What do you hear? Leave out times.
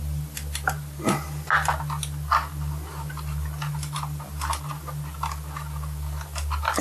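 Scattered small plastic clicks and handling crackles as a cable connector is plugged in and the robot vacuum's plastic parts are fitted together.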